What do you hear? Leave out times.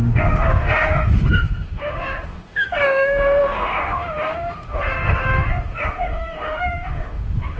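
Pack of rabbit hounds baying together, many voices overlapping with no let-up, the sound of the dogs running a rabbit.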